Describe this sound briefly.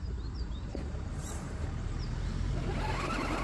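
RC crawler's electric motor and drivetrain running.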